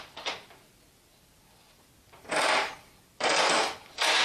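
Plastic shifter knob being forced onto the hydrostatic drive shift lever of a John Deere 185 Hydro lawn tractor: a few light clicks, then three short, harsh rubbing noises as the knob is worked down over the lever.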